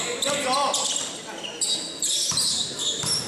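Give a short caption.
Basketball bouncing on a hardwood gym floor during play, with voices calling out through much of it, echoing in a large hall.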